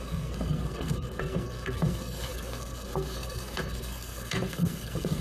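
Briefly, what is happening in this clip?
Wooden spoon stirring and turning cooked zucchini, corn and cheese in a metal pot on the stove, with irregular sharp knocks of the spoon against the pot over a faint sizzle.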